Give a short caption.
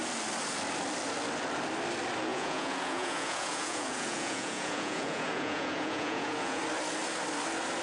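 Dirt late model race cars' V8 engines running on a dirt oval, a loud steady engine noise whose pitch rises and falls as the cars throttle through the turns.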